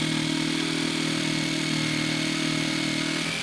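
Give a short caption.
Corded Bosch jigsaw running and cutting the sink cutout through a wooden worktop.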